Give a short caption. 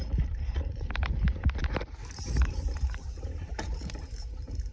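Wind rumbling on the microphone and water lapping against the hull of a small drifting boat.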